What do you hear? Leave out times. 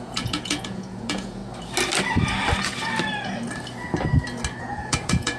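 Clinking and scraping of a utensil working blended cucumber pulp through a mesh strainer that rests on a glass pitcher, with juice dripping through.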